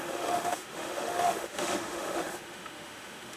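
A vertical milling machine's end mill plunge-cutting a slot into metal bar stock. The cutting noise swells and eases with each push of the cutter, then drops to the quieter sound of the running spindle about two and a half seconds in, once the cutter is out of the work.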